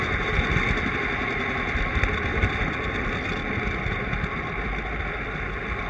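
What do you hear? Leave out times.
Lionel model train rolling along three-rail track, heard from a camera riding on it: a steady rumble of wheels and motor.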